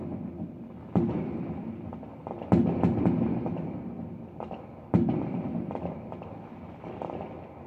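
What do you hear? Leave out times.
Fireworks show.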